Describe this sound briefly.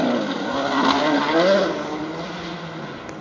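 Rally cars at full speed passing on a gravel forest stage.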